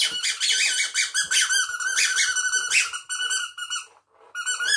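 High-pitched squeaky chattering given as a squirrel puppet's voice: rapid pulses of squeaks on a nearly steady pitch, breaking off briefly about four seconds in and then starting again.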